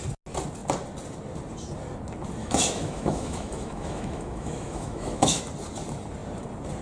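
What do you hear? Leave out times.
Boxing gloves smacking against gloves and headgear during sparring.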